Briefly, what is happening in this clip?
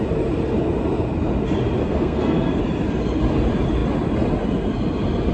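New York City subway train running through an underground station: a steady loud rumble of wheels on rails with faint high tones above it.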